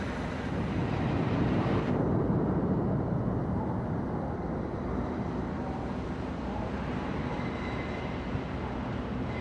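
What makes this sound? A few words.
train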